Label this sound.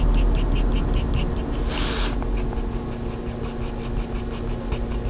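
colored pencil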